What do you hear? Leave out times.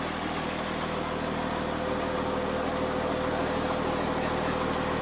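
Fishing boat's engine running steadily under way, with the rush of water from the wake along the hull.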